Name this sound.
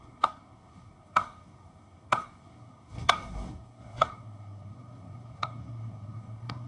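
utensil on glass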